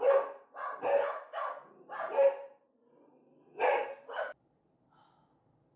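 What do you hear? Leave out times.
Dog barking indoors.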